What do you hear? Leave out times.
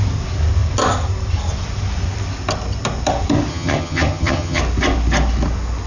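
Small tools and smartphone parts clicking and scraping during a phone teardown. A few separate sharp clicks come first.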